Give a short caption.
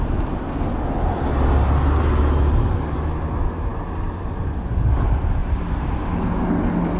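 Steady wind rumble on the microphone of a bicycle-mounted action camera, with cars passing on the road.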